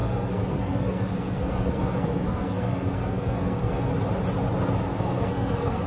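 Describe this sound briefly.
Steady mechanical roar with a low droning hum from a street-food stall's cooking equipment, with a few faint clicks.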